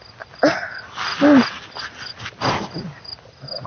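An insect chirping faintly in a high, evenly pulsed note, about three pulses a second. Over it come a few louder close sounds of a crisp apple being bitten and chewed, with a short voiced hum about one and a half seconds in.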